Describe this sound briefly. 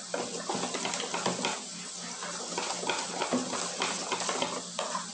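Wire whisk beating a thin oat-flour batter in a stainless steel bowl, with quick irregular clicks and scrapes of the wires against the metal.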